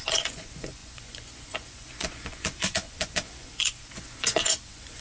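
Light, scattered clicks and taps of a small plastic ink pad and clear stamps being handled on the stamping tool, with a quick run of taps about two and a half seconds in.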